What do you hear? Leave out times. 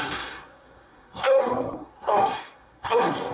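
French bulldog barking in short separate barks: a few softer ones first.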